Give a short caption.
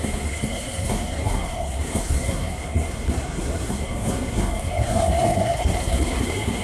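JR West 225 series and 223 series electric multiple unit accelerating away from a platform.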